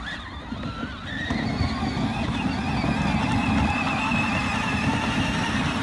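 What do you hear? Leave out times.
Children's battery-powered ride-on quad: its electric drive motor and gearbox whining, the pitch rising and falling as it speeds up and slows, over a steady low rumble.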